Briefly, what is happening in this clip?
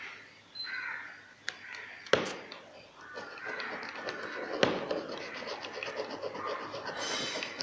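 Steel screwdriver tip scratching back and forth on a phone's cracked Gorilla Glass back panel.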